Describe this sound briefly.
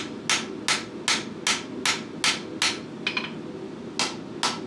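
Hand hammer striking the red-hot edge of a heavy steel plate on an anvil, forging a bevel along its long edge.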